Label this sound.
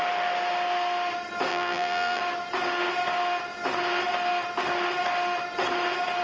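forging press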